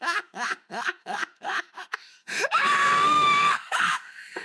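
A person laughing in quick repeated bursts, about four a second, then a loud, high-pitched scream held steady for about a second, starting a little before three seconds in.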